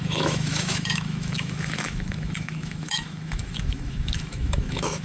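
Metal spoon clinking against a ceramic bowl a few times, with the chewing and mouth sounds of someone eating.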